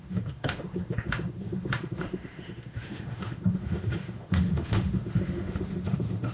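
Scattered light clicks and knocks from hands handling the parts of an acrylic-framed 3D printer, around its bed plate and end switch, over a steady low hum.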